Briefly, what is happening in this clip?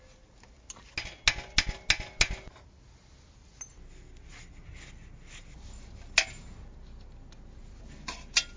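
Metal clinks and taps of hand tools and loose parts while an old Ural motorcycle is dismantled: a run of six sharp clicks early, a scrape.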